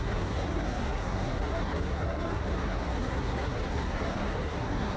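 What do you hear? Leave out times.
A car driving over a cobbled and gravel mountain road: a steady, loud rumble of engine and tyres, heaviest in the deep low end.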